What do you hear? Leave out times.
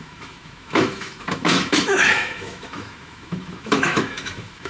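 Plastic case of a laser cutter's control panel being worked out of its snug mounting hole.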